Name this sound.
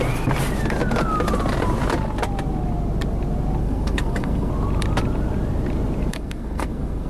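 siren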